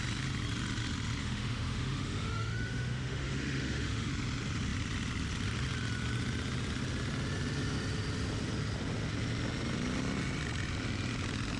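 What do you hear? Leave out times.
Kawasaki Z900's inline-four engine running steadily at road speed, heard from the rider's seat, with wind rushing over the microphone.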